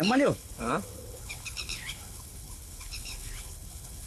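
A man's short wordless vocal sound, a groan that rises and falls in pitch, with a shorter one about a second in. Small birds chirp faintly a few times in the background.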